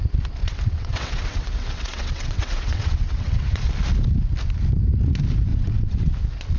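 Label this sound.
engine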